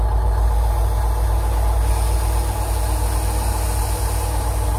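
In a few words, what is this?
RC excavator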